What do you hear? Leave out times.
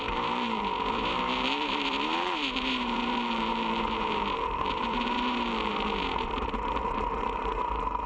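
Motocross bike engine revving up and down again and again as it is ridden around a dirt track, over a steady rush of wind noise.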